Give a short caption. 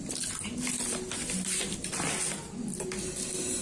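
Soft, wet squishing as fingers mix mashed khichuri on a steel plate, in irregular short bursts, with chewing in between.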